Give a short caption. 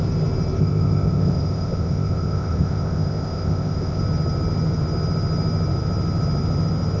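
Helicopter engine and main rotor running steadily on the ground, heard from inside the cabin: a deep, even hum with a steady high whine over it.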